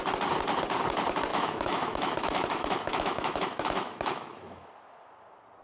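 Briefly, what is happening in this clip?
A steady low engine rumble.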